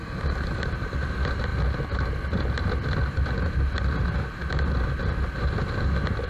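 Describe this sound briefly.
Motorcycle engine running at riding speed, with wind buffeting on the onboard microphone.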